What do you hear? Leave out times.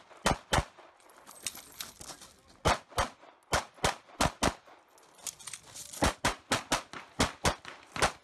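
Tanfoglio Stock 2 pistol fired rapidly: shots in quick pairs and longer strings, with brief pauses between groups.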